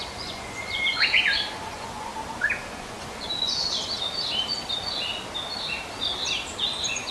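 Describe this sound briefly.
Several small songbirds singing at once in a chorus: overlapping high phrases of chirps, short whistles and quick up-and-down notes, coming one after another with short gaps.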